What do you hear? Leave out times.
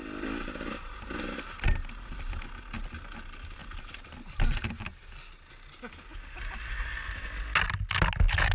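Dirt bike engine revving up and down in repeated swells as it is ridden over rough trail, with sharp knocks and rattles from the bumps throughout.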